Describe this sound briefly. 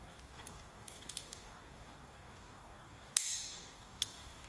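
Climbing hardware being handled: a few faint small clicks.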